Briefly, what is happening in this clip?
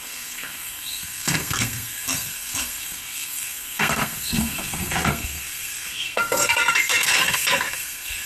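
Glass dish and plates being set into a plastic dish-drying rack: clinks and clatters in several short bursts.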